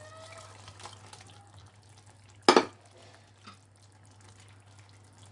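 Fried fish pieces being slipped into a pan of simmering gravy: faint bubbling and dripping, with one sharp clack against the pan about two and a half seconds in.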